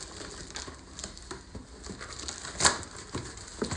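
A cardboard parcel being opened: rustling and crinkling of cardboard and packing tape as the box is cut and its flaps pulled apart, with a sharp snap about three seconds in.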